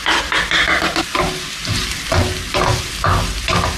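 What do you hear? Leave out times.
Wooden spatula stirring mushrooms, garlic and parsley in a frying pan, with repeated short scraping strokes over the sizzle of frying in oil.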